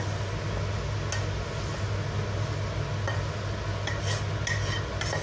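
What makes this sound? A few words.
spatula and wok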